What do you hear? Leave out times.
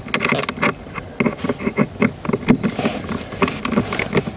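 Hand-turned ratcheting Torx driver clicking in several quick, regular bursts with short pauses between, as self-tapping screws are backed out of a plastic trim panel.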